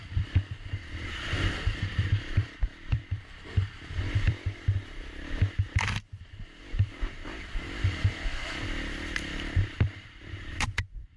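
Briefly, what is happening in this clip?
Off-road dirt bike engine running at changing revs, heard from a camera riding along, with irregular knocks and clatter over rough ground.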